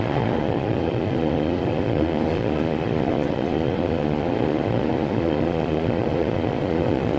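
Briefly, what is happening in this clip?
Taipei Metro C321 train running in a tunnel, heard from inside the car.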